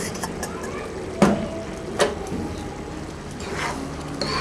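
Thick khichuri of rice and red lentils bubbling in a pan while a metal spoon stirs it, knocking sharply against the pan twice about one and a half and two seconds in.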